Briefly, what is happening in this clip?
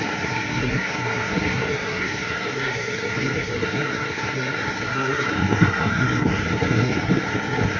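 Fire-fighting robot's water cannon shooting a high-pressure jet, a steady rushing spray under a continuous mechanical drone with a high whining tone.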